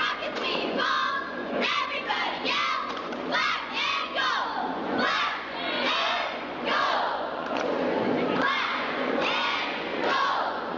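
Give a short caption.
Cheerleaders shouting a rhythmic chanted cheer.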